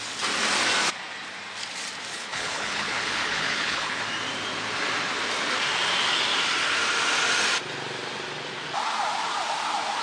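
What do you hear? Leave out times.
Steady roadside street and traffic noise, its level jumping up and down abruptly several times.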